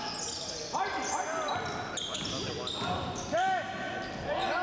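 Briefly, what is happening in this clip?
Game sound from an indoor basketball court: a basketball bouncing on the hardwood floor, short sneaker squeaks and players calling out, echoing in a large gym.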